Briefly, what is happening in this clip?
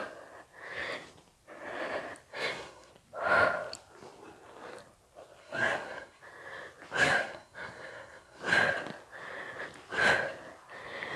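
A woman breathing hard through a set of seated knee tucks on a bench.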